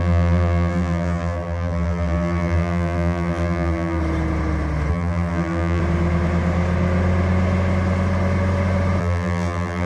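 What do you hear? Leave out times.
BEML BD65 crawler bulldozer's diesel engine running hard while the blade pushes a pile of soil, its pitch dipping and recovering several times as it takes up the load.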